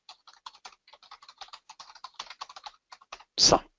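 Typing on a computer keyboard: a fast, light run of key clicks that stops shortly before the end.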